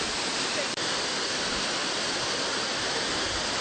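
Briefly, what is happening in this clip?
A tall waterfall of about 100 metres of free fall, heard from close to its base: a steady, loud rush of falling water, with brief low thumps now and then.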